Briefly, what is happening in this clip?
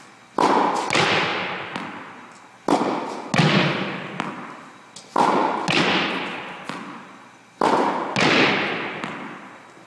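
Tennis ball impacts, bounce and racket strike, on a tennis court.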